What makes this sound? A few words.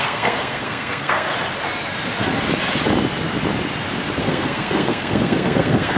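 excavator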